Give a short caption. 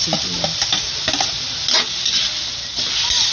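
Beef chunks with onion and tomato sizzling in a hot metal wok while a spatula stirs them, scraping and clicking against the pan again and again.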